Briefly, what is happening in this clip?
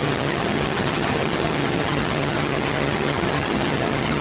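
Mountain river rushing steadily over rocks and pouring over a low concrete weir.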